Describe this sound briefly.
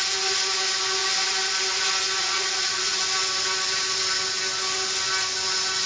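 Two short beeps.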